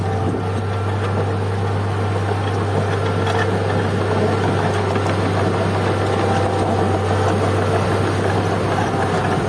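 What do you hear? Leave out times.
Komatsu D31P crawler bulldozer's diesel engine running steadily under load as the machine pushes soil with its blade.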